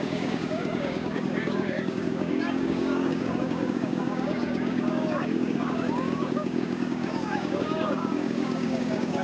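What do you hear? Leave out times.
A small motor on a parade cart runs steadily at idle throughout. Over it come lively voices and shouts from the revellers and the crowd close by.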